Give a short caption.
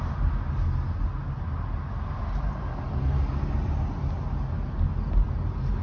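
Road noise from a car being driven on a city road: a steady low rumble of tyres and engine.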